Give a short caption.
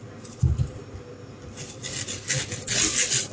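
Kitchen knife slicing an onion on a wooden cutting board: crisp cuts and knocks of the blade on the board.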